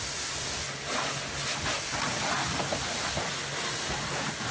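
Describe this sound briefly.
High-pressure washer jet spraying water over a motorbike.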